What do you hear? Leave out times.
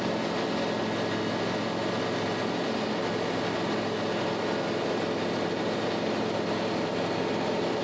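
Tecnam P96 Golf ultralight's piston engine and propeller at takeoff power, a loud, steady drone heard from inside the cockpit through the takeoff roll and the lift-off into the climb.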